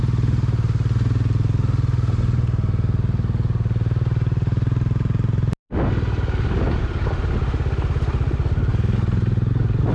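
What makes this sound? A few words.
motorcycle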